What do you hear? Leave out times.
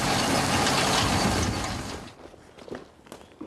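An engine running steadily under a broad rushing noise.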